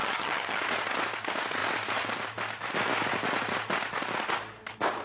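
A long string of red Chinese firecrackers going off in a rapid, dense crackle of bangs. It thins out near the end, and one last sharp bang comes just before the close.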